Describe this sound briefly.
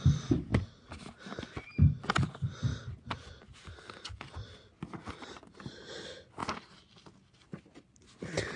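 Close handling of plastic DVD cases and their packaging: irregular clicks, taps, rustling and crinkling.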